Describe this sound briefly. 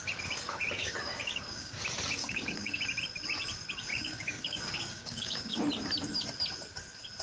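Newly hatched Muscovy ducklings peeping softly: many short, high chirps in quick succession, with a few lower calls among them and a faint steady hum behind.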